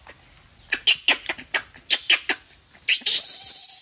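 A run of short, sharp squeaks, about eight in a second and a half. About three seconds in, a baby macaque breaks into a long, harsh, high-pitched scream.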